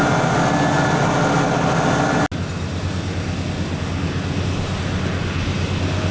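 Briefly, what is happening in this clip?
Valtra T214 tractor's six-cylinder diesel engine running steadily under load while it pulls a plough through the field.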